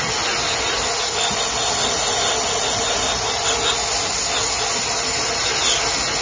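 Aerosol freeze spray hissing steadily from the can onto the steering stem of a BMW F800GS's lower triple clamp, chilling it so the new steering head bearing can be pushed on.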